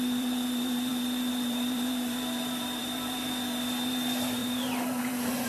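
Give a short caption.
The spindle of a 5-axis vertical machining centre runs with a steady hum and a high whine.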